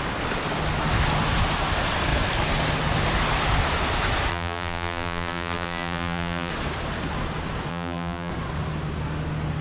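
Steady rushing noise with a low hum underneath, easing slightly in the second half.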